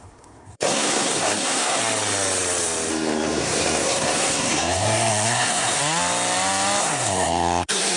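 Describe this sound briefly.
Two-stroke petrol chainsaw sawing a slice off a tree stump.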